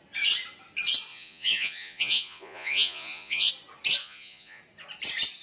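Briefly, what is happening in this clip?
Lovebird calling: repeated short, shrill chirps.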